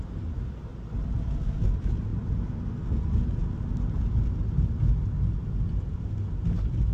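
Road and wind noise inside a moving Toyota Prius's cabin: a steady low rumble that grows louder about a second in.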